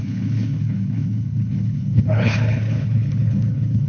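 A man gasps for breath once, a short, sharp intake about two and a half seconds in, over a steady low hum.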